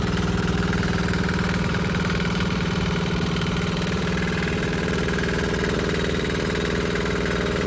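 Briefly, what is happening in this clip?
Small 3-horsepower single-cylinder diesel engine running just after starting.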